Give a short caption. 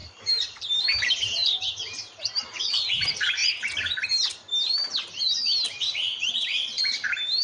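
A mixed group of caged songbirds in an aviary chirping and calling together without pause: many quick, high, overlapping notes and short whistled sweeps.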